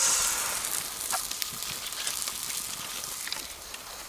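Wood campfire crackling faintly, with scattered small pops over a soft outdoor background and a brief rustle of leaves near the start.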